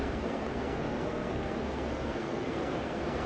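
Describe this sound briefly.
Fast river flowing over rocks: a steady rush of water.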